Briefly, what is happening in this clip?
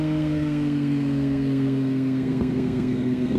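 2009 Triumph Street Triple 675's inline three-cylinder engine through an Arrow 3-2 exhaust with its dB-killer fitted, heard from the rider's seat on the move.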